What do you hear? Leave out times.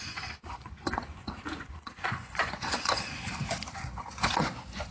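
Irregular plastic clicks, knocks and rubbing as a 2004 Toyota Sienna's front bumper cover is handled and pressed into place against the body.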